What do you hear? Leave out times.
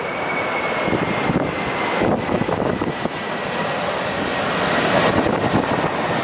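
Boeing 747-400's four Pratt & Whitney PW4056 turbofan engines on final approach, passing close overhead at landing power.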